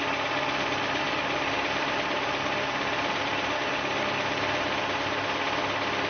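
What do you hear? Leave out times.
Replacement Toyota engine idling steadily with a knock, which the owner takes for rod knock: a bad engine.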